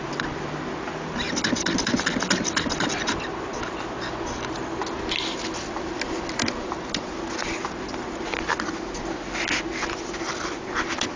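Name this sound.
sewing machine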